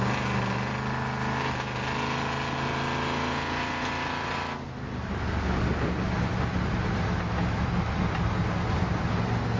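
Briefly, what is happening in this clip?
1973 Ford F100's FE V8 engine droning steadily under road and wind noise, heard from inside the cab while cruising at highway speed.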